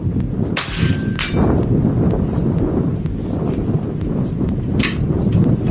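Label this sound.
air rifle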